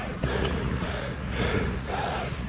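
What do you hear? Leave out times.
A Cape fur seal colony calling all around: a dense chorus of many overlapping calls, with a steady low rumble of wind on the microphone underneath.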